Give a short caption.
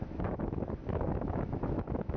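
Heavy wind buffeting the microphone, a loud, uneven rumble that swells and dips throughout. This is the kind of wind roar picked up by a camera moving along a road.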